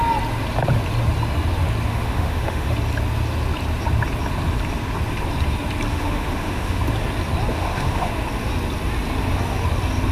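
Low steady rumble and faint water sounds from a kayak on the river, with a couple of light knocks about half a second in.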